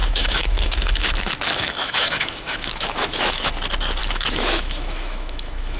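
Hands pressing pieces of bark into crusty snow, with crunching snow and scraping, rustling bark that stops about four and a half seconds in.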